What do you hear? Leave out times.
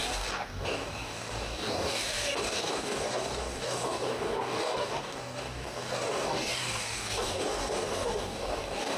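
Electric RC monster truck running on a dirt track: the motor whines in surges, its pitch gliding up and down as it is throttled, with occasional knocks from landings and impacts.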